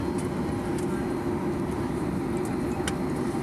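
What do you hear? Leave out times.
Cabin noise of a Boeing 737-800 taxiing at idle, its CFM56-7B engines running as a steady low rumble with a few faint steady tones above it, heard from inside the cabin.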